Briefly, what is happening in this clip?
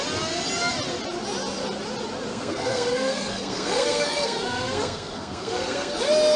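Several 1:8 scale off-road RC buggies racing, their high-pitched motors buzzing and repeatedly rising and falling in pitch as they accelerate and brake around the track.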